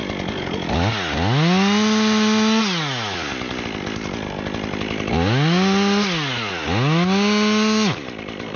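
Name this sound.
chainsaw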